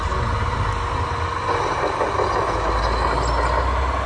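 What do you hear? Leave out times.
Radio-controlled construction trucks running.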